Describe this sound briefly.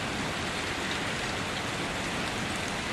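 Steady rain falling, an even unbroken hiss that does not change in level.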